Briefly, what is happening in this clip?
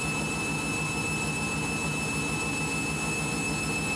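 Candy front-loading washing machine in its wash phase: the drum turning through water with a steady swishing and motor hum, unchanging throughout.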